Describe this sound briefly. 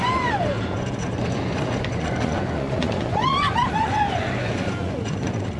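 Expedition Everest's coaster train running fast along the track, a loud steady rumble of wheels and wind.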